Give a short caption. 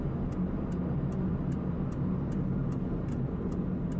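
Car driving along, with a steady engine hum and road noise.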